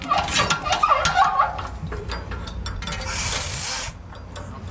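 Steel drop-tower rig clattering and clinking as an 80 kg test mass is caught by a 120 cm nylon sling tied with an overhand knot, with rapid metallic clicks and squeaks that thin out after about two seconds. A hissing burst follows about three seconds in.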